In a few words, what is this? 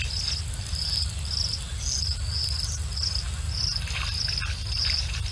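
insects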